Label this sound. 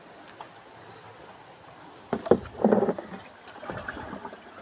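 water barrel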